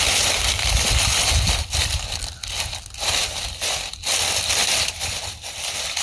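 Nine-banded armadillo rooting and digging through dry fallen leaves: an irregular crinkling and crackling of leaf litter, fading somewhat near the end.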